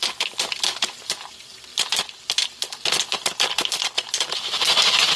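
Jiffy Pop popcorn kernels popping inside the swelling foil dome of the stovetop pan: scattered sharp pops at first, coming faster from about two and a half seconds in, with a hiss building near the end.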